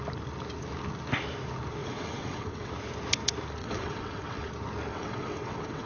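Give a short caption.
Steady rush of tyres and wind from a bicycle rolling along a road, with scattered sharp clicks and knocks.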